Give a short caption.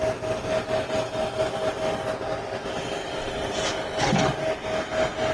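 Model train running on its layout track: a steady, faintly pulsing hum from the small electric motor and wheels.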